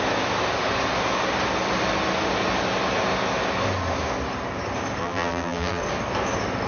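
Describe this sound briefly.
Wood-Mizer band sawmill running steadily, an engine note under a loud hiss.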